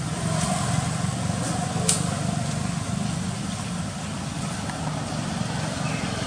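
A steady low motor rumble, like an engine running without a break, with one sharp tick about two seconds in.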